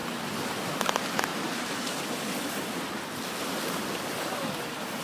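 Small waves breaking and washing up a shingle beach, heard as a steady hiss, with a few brief clicks about a second in.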